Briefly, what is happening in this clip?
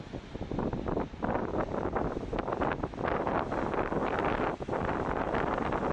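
Wind buffeting the microphone in heavy gusts over the steady wash of breaking ocean surf.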